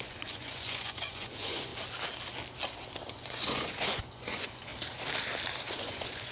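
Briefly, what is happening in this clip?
A spade digging in dry garden soil to widen a planting hole: faint, irregular crunches and scrapes as the blade is driven in and soil is levered out, with a few sharper strikes along the way.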